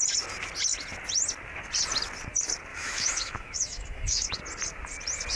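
Small songbirds calling: a fast, busy run of high chirps and short down-slurred notes throughout.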